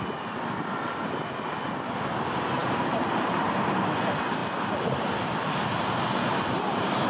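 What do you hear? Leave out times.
Airbus A380-861's four Engine Alliance GP7200 jet engines roaring through touchdown and rollout.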